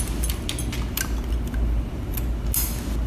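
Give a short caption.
Small metal clicks and taps at irregular intervals, with a few sharper ones, as tweezers and a wire threader knock against the looper parts of a Juki MO-6700DA serger during threading.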